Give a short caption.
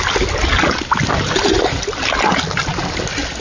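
Lake water lapping and trickling at the shore in irregular small splashes.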